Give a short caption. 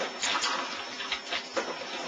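Four sharp knocks or taps, unevenly spaced.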